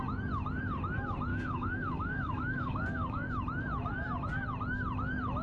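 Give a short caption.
Ambulance siren in yelp mode.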